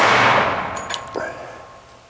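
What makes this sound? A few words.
pistol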